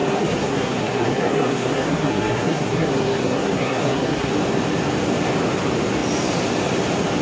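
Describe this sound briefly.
Steady loud din of woodworking machinery running in an exhibition hall, with a faint steady hum.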